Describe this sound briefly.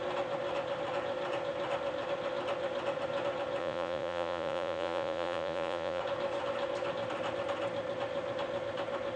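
Bridgeport vertical milling machine running steadily.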